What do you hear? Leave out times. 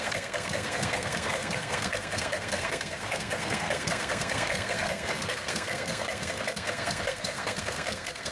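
Vintage stationary engines running one after another. First a vertical engine with twin spoked flywheels runs with a fast, even clatter.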